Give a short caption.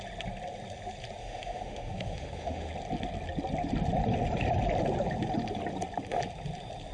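Underwater sound through a camera housing.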